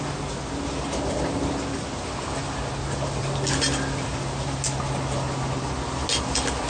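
Hair scissors snipping through a lock of hair with faint short clicks: single cuts about three and a half and four and a half seconds in, then four quicker snips near the end.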